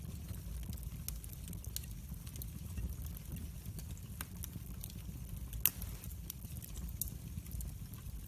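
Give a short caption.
Split wood logs burning in a fireplace, with scattered sharp crackles and pops over a low steady rumble.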